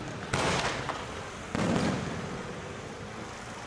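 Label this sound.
fireworks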